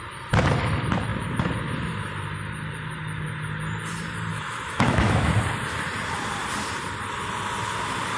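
Aerial fireworks shells bursting: a loud boom about half a second in and another about four and a half seconds in, each with smaller cracks and a rolling rumble after it. A car drives past near the end.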